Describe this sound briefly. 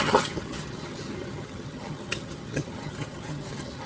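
Snap-off utility knife blade scoring and cutting a slot through a painted paper journal page, in short scratchy strokes.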